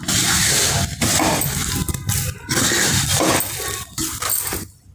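Hand kneading a wet pumpkin-and-flour dough in a stainless steel plate: irregular rubbing and squishing of dough and fingers against the metal. It cuts off abruptly near the end.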